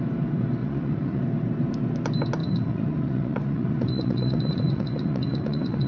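Instant Pot control panel beeping as its buttons are pressed to set the pressure-cook time. Short, high beeps: two or three about two seconds in, then a quick run of about four a second from about three and a half seconds in. A steady low hum runs under them.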